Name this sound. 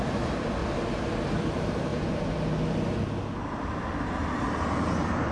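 truck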